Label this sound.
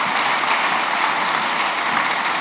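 audience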